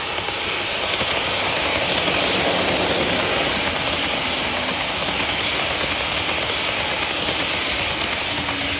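N-gauge model train, a Seibu 30000 series EMU model, running past on its track: a steady rushing hiss of wheels and motor that swells about a second in and eases off near the end.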